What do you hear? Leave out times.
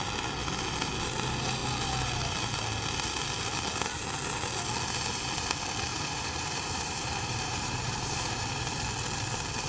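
Gasless flux-cored MIG welding arc burning steadily without a break, laying a bead on 6 mm steel plate at about 140 A and 19.8 V, throwing spatter.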